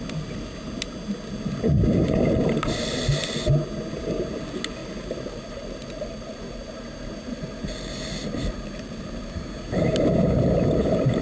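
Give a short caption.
Scuba diver breathing through a regulator, heard through an underwater camera housing.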